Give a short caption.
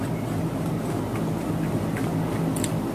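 Crisp fried wonton chip being bitten and chewed.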